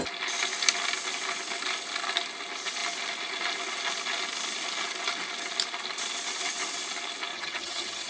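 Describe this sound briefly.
Metal spatula scraping and tapping against a nonstick frying pan as fried prawn omelettes are lifted out, over oil sizzling in the pan.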